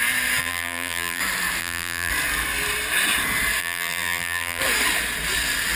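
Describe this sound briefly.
Snowmobile engine running from a distance and revving harder as the sled speeds up the run-in and launches off the jump ramp, its pitch rising and falling.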